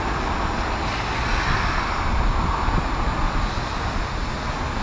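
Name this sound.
wind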